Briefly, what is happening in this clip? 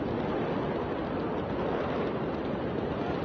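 A loud, steady rushing noise with no distinct bangs or voices.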